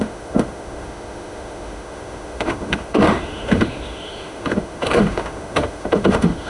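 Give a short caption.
Clusters of sharp clicks, knocks and rattles as the parallel lift roof of a pickup hardtop camper canopy and its fittings are handled from inside during setup.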